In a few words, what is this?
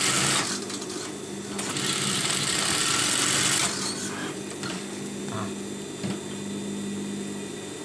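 sewing machine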